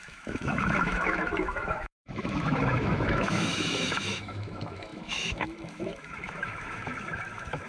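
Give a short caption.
Scuba regulator breathing heard underwater.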